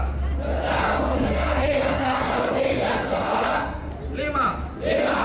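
A formation of students shouting together in unison for about three seconds, followed near the end by a short, loud shouted call.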